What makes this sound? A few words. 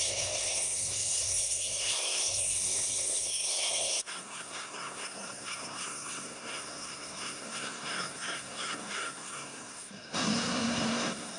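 belt sander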